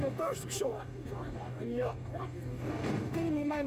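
A woman's voice speaking in an upset, tearful way, with a steady low hum running underneath.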